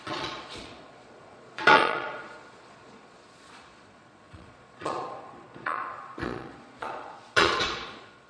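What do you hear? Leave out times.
Hand tire-mounting bar clanking against the steel wheel rim as the bead of a 19.5L-24 backhoe tire is levered on, about ten irregular hits with a short metallic ring after each.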